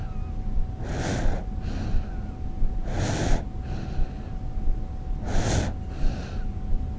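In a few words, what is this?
cat breathing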